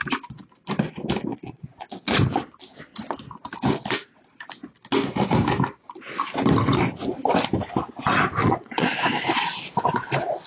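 Box cutter slicing packing tape on a sealed cardboard shipping case, followed by irregular scraping, tearing and rustling of cardboard as the flaps are pulled open.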